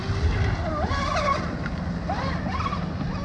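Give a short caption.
Electric RC rigger boat running fast on 6S power: a whining motor tone that comes and goes several times, sometimes held steady and sometimes sliding in pitch as the boat passes, over a steady low rumble.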